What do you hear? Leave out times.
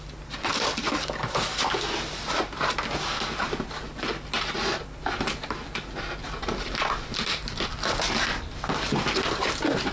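Utility knife slicing packing tape on a cardboard shipping box, with the cardboard flaps scraping and crinkling as they are pulled open. The scrapes and clicks come irregularly.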